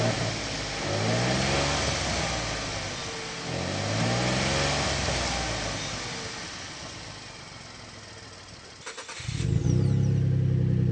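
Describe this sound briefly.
Exhaust of a 2013 Ford F-150 with the 3.5-litre EcoBoost twin-turbo V6 and a resonator delete, revved in repeated blips.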